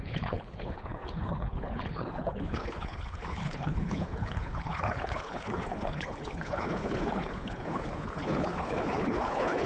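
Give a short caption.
Water splashing and wind noise on a camera riding on a dog's back as it runs through shallow surf and swims in the sea.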